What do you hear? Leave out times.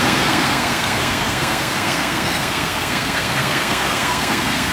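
Steady outdoor background noise, mostly a low rumble.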